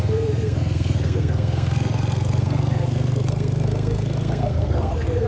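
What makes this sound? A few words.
motorcycle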